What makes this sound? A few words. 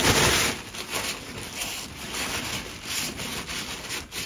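paper towel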